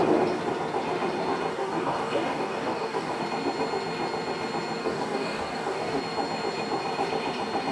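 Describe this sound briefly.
Eizan Electric Railway Deo 700 series electric railcar running on the line, heard from inside the car: a steady rumble of wheels and running gear on the rails.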